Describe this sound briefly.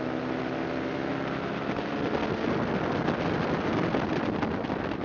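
Onboard sound of a 125 cc four-stroke prototype racing motorcycle engine at race pace.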